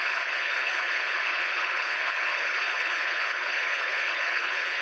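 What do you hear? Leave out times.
Boeing 737-800's CFM56 jet engines running at low power with a steady rush and whine.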